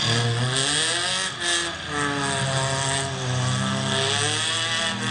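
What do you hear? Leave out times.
Race car engines revving and easing off over and over, their pitch rising and falling, under a steady rush of wind and road noise.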